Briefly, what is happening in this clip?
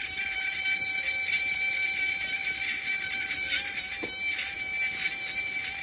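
Handheld rotary tool's motor running with a steady whine while its bit grinds into a carnelian agate bead, giving a harsh high-pitched scraping squeal.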